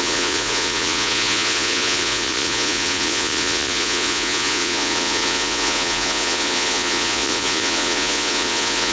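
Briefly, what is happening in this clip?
Military aircraft's engine and airflow noise heard from inside the cargo cabin in flight, with the rear ramp open: a loud, steady drone with a strong low hum. The sound steps up or down abruptly a few times.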